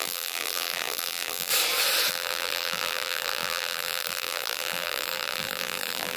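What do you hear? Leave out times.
Potatoes and taro sizzling as they fry in a metal pot over a wood fire, with a ladle stirring.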